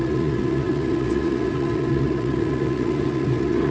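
A steady motor hum from a running household appliance, holding one low pitch with fainter higher tones and no change.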